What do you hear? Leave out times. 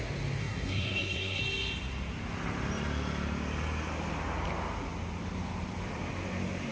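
Car engine and road noise, running steadily as the vehicle moves slowly.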